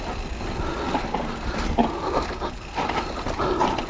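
Electric mountain bike riding down a bumpy dirt trail: tyres on dirt and roots with the bike rattling, and a sharper knock now and then.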